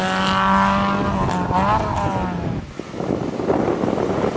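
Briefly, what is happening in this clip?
Fiat Seicento rally car's small four-cylinder petrol engine driven hard through a twisty stage, its revs repeatedly climbing and dropping.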